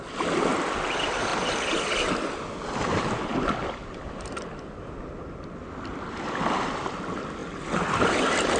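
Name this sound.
waves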